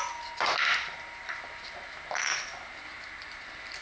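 A dog pawing and nosing a wooden puzzle board on a tile floor, the board and its wooden pegs knocking and scraping against the tiles in a few short clattering bursts, the last about two and a half seconds in.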